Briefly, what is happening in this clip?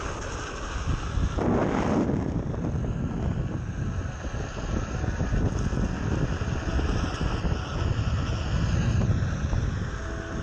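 Wind rushing over the microphone and road rumble from a Onewheel XR electric board rolling fast on asphalt, a steady loud noise that shifts abruptly a couple of times.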